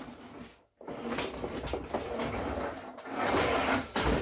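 Wooden carriage of a homemade rifling bench sliding along its wooden guide rails, drawing the cutter rod back through the rifle barrel: long runs of sliding and scraping, with a short pause about a second in.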